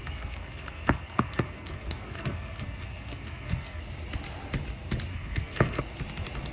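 Cloth wiping a round silicone tray mold, giving scattered small clicks and taps, over a steady low rumble of wind on the microphone.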